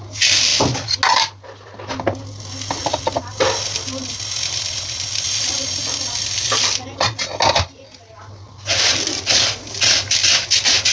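A couple of knocks from a plastic tub, then dry red lentils poured into a plastic colander of rice: a steady rush of grains lasting several seconds. From about eight and a half seconds in, a hand stirs the rice and lentils together, making a quick run of rustling, clicking grains.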